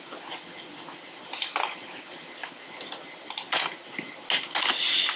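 A few scattered keystrokes on a computer keyboard, short clicks in small clusters with quiet between them.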